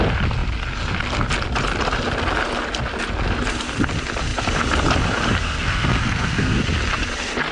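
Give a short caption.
Mountain bike riding down a rocky, gravelly dirt trail. Wind buffets the microphone with a heavy rumble, and tyres crunch over loose rock while the bike rattles with many small knocks and clicks.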